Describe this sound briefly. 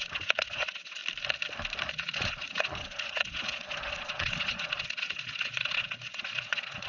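Underwater crackle: a constant fizz of many tiny clicks, the sound of snapping shrimp, picked up by a submerged camera. A low hum comes and goes underneath.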